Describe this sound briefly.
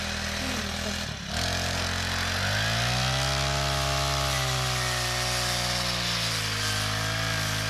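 Small four-stroke engine of a Honda GX35-clone brush cutter running at working speed, as the machine is tried out cutting grass.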